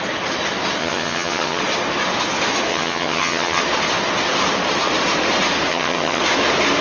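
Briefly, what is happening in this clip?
Railway wagons of a passing freight and engineering train rolling on curving yard track, with a steady wheel-on-rail rumble and clacking over the rail joints.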